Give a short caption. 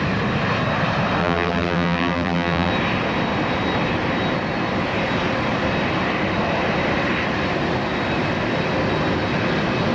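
Boeing 767 jet engines running at high power: a loud, steady jet roar with a thin, high whine held at one pitch.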